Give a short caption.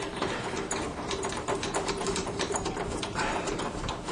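Phillips screwdriver turning a door knob's mounting screw by hand, with light, irregular clicks of the tool and screw at the knob.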